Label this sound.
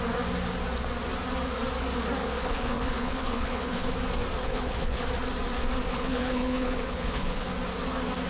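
bee swarm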